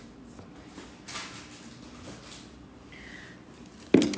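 Mostly quiet, with a short hiss about a second in. Near the end comes a sudden clatter of small hard makeup cases and tools being picked up and knocking together.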